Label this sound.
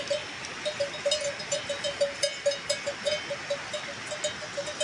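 cowbell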